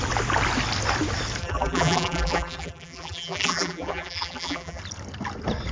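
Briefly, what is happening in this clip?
Water rushing and lapping along a kayak's hull close to the waterline, over a steady hiss.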